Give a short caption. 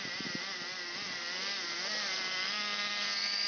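Small nitro engine of a Redcat Shockwave RC buggy running.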